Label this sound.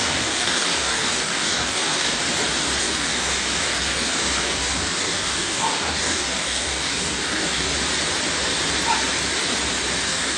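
fountain firework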